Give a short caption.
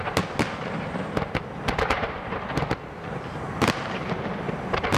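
Aerial fireworks shells bursting in rapid succession.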